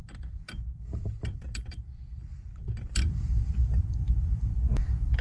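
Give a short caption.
Ratcheting wrench clicking in short irregular runs as it loosens a brake line nut on a truck's brake master cylinder.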